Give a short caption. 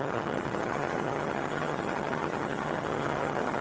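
CH-47J Chinook's twin turboshaft engines and tandem rotors heard from inside the cabin.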